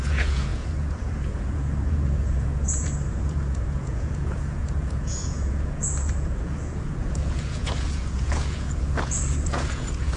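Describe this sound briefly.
Outdoor ambience with a steady low rumble, scattered soft footsteps and clicks, and about six brief high chirps spread through it.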